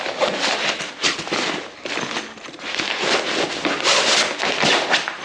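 Nylon storage bag rustling and crinkling as the folded camping chair is pulled out of it, a dense, irregular run of rustles.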